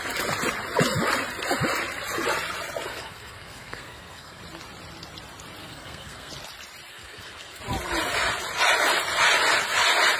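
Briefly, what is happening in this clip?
Water splashing and sloshing in a cane basket as makhana (fox nut) seeds are washed in shallow pond water, stirred by foot and hand.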